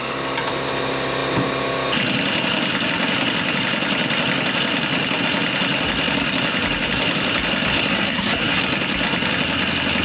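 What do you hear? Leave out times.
Angle grinder with a cutoff wheel running loud and steady as it cuts into a seized upper control arm nut that jammed on its last threads.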